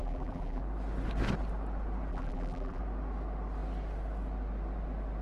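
Steady background noise over a constant low hum, with one brief louder noise about a second in.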